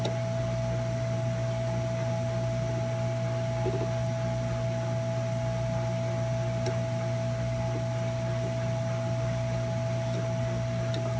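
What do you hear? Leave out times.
Steady electrical hum from running workbench equipment, a low drone with a thin high tone held over it, and a few faint ticks.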